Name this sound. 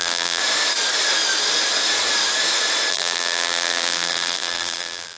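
belt sander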